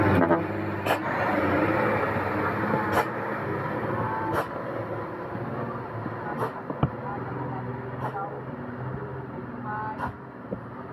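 Tanker truck's diesel engine passing close and pulling away up the road, its sound fading steadily, with a few sharp clicks.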